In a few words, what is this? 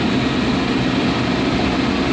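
aquarium pump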